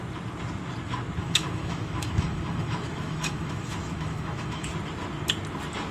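A person eating by hand: chewing and mouth sounds, with a few sharp clicks and smacks a second or two apart, over a steady low hum.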